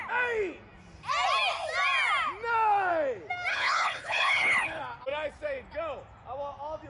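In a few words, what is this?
children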